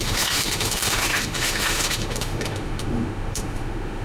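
Plastic bag and card packaging being handled: faint crinkling and small clicks, busiest in the first couple of seconds, then only a few scattered clicks.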